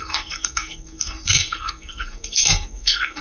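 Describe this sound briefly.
Close-up eating sounds: irregular wet mouth clicks from chewing stir-fried noodles, mixed with chopsticks tapping against a plate.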